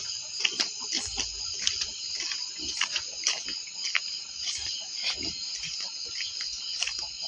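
Crickets chirring in a steady, high-pitched night chorus, with scattered soft footsteps and small knocks on the ground.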